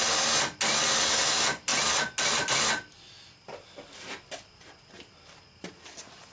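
Badlands Apex 5500 short-drum electric winch running, reeling in its rope in short bursts with brief stops between them. It stops about three seconds in as the hook comes up to the fairlead, and a few faint clicks follow.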